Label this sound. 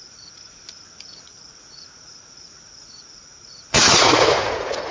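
shotgun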